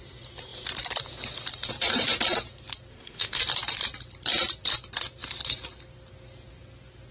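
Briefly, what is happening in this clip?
Foil trading-card pack wrapper crinkling and crackling in the hand in several bursts, after a few light clicks of cards being handled.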